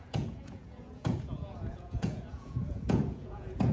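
Axes biting into wooden logs in an underhand chop, two choppers swinging in turn: five heavy strikes, about one a second, the last two the loudest.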